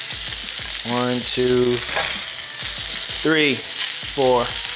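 Steak, garlic and butter sizzling steadily in a hot carbon steel pan. A man's short wordless vocal sounds come over it a few times, about a second in, halfway through and near the end.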